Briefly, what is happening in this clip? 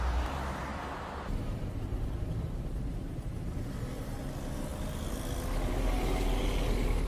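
Motor vehicle noise.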